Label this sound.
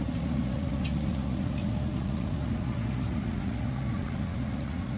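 tractor engine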